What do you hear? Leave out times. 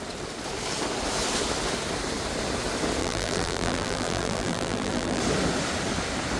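Pacific Ocean surf breaking and washing over a rocky shore: a steady rush of waves.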